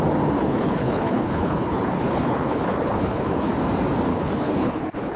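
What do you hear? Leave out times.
City street traffic noise.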